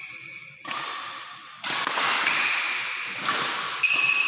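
Badminton rally: several sharp racket hits on the shuttlecock, with shoes squeaking on the court floor.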